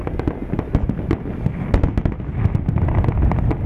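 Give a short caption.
Aerial fireworks display in a dense barrage: many shells bursting in quick, overlapping bangs and crackle.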